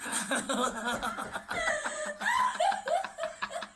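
A young woman laughing hard, in a run of short bursts that fall in pitch.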